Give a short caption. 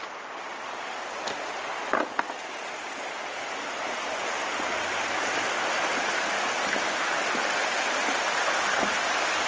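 Shallow rocky brook tumbling over stones.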